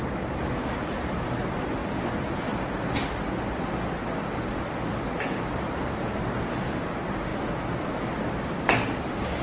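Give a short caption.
A steady high-pitched trill or whine over a low hiss, with a few soft knocks and taps from handling the cake work.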